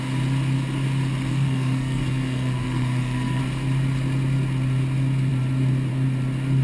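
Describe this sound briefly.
Jet ski engine running at a steady cruising speed, a constant unchanging drone, with water spraying and rushing along the hull.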